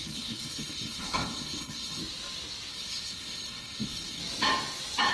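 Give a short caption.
Coloured pencil scratching on paper while shading in, a soft steady hiss.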